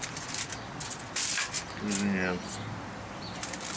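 Aluminium foil crinkling and crackling under hands handling a trout on it, in short irregular crackles with a denser burst about one and a half seconds in. A brief voiced sound comes about two seconds in.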